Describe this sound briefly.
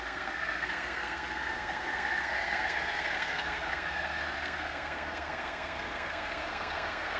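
Diesel locomotive engine running at low power as it slowly approaches hauling a train of tank wagons, growing gradually louder.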